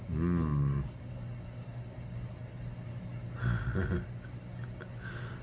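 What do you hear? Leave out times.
Steady low electrical hum.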